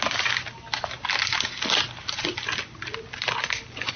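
Plastic snack-bag packaging crinkling as it is handled, in short, irregular rustles.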